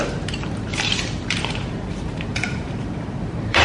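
Tableware on a glass-topped breakfast table: a few faint clicks, then one sharp clink near the end.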